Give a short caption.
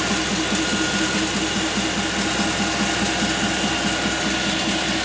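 Diesel locomotive engine running steadily, heard close up inside the engine compartment, with a rapid even pulsing beat and a thin steady whine over it.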